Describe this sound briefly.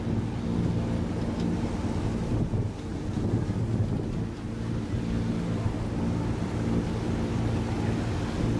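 Wind buffeting the microphone over the rush of ocean waves and wake, with a steady low drone underneath.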